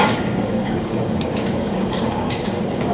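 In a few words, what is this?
ladle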